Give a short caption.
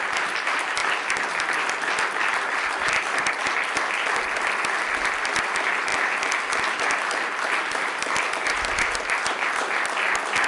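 Sustained applause from a large crowd: many people clapping at once, loud and steady.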